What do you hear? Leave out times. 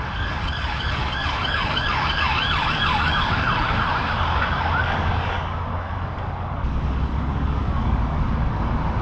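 Emergency vehicle siren in a fast yelp.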